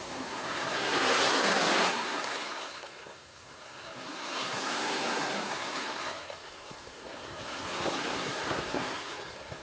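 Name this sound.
sea waves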